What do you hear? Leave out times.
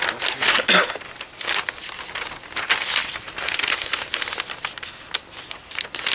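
Paper rustling and crinkling as sheets are handled and sorted, with irregular sharp clicks and knocks.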